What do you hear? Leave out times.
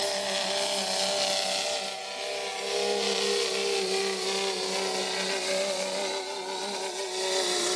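Diesel engine of a Dodge Ram pickup held at full throttle under heavy load, dragging a weight-transfer pulling sled. The engine note holds high and steady.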